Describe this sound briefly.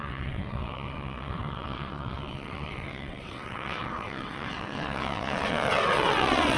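Turbine of a 1/5-scale RC Dassault Rafale jet (JetsMunt M210 model jet turbine) in flight.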